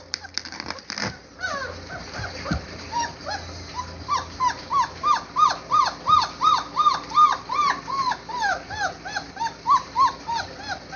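Four-week-old Great Dane puppies whimpering: a run of short, high, rising-and-falling whines, about three a second, starting about one and a half seconds in. A few knocks and rustles come before it.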